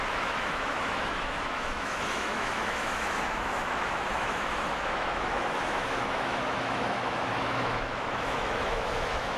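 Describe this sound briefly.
Continuous highway traffic noise, a steady rush of cars and trucks passing on a multi-lane motorway.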